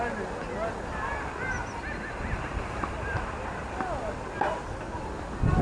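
A single sharp crack of a tennis ball struck by a racket about two-thirds of the way in, over a background of repeated short bird calls. A dull low thump follows near the end.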